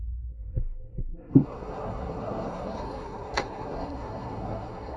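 Muffled low thumps from a camera under the water, then, about a second in, the steady rush of flowing river water, with one sharp click midway.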